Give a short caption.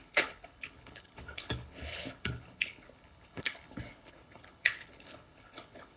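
A person chewing chicken rica-rica eaten by hand, with many short, irregular wet mouth clicks and smacks.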